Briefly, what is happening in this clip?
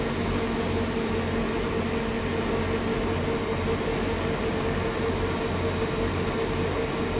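Cable extrusion machinery running steadily: a constant mechanical drone with a steady hum and a high, even whine, unchanging throughout.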